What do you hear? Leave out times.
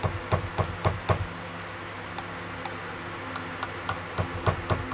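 Electric bass plugged into an amplifier, with a steady mains hum, while a metal screwdriver taps the pickups' pole pieces, the taps coming through the amp as short runs of sharp clicks and knocks: the check that the newly fitted pickups and wiring work.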